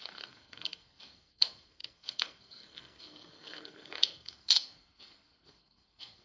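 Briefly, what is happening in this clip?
Pastry cutting wheel rolling through rolled-out dough on a granite countertop.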